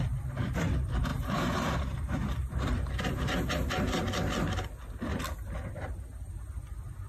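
Kitten scratching and pawing at granular cat litter in its litter tray to cover its waste: a run of quick, faint scratchy rakes, loudest about one and a half seconds in and dying away about five seconds in.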